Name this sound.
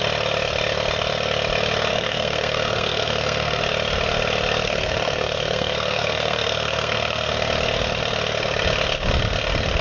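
tractor engine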